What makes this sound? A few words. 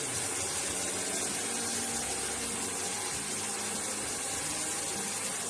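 hair dryer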